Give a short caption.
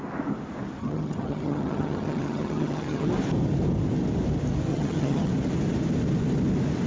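Thunderstorm: continuous rumbling thunder over a steady wash of rain.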